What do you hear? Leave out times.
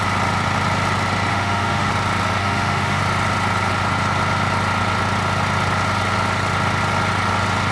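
An engine idling steadily.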